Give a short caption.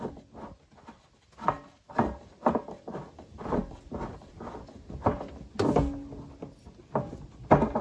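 Irregular clicks, knocks and scrapes of plastic on plastic as a 3/4-inch bulkhead fitting is screwed into a hole in a blue plastic water barrel while a rod holds the inner part from spinning.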